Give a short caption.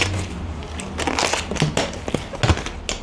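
Disposable examination gloves being peeled off the hands.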